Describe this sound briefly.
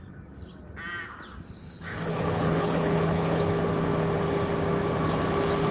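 A crow cawing.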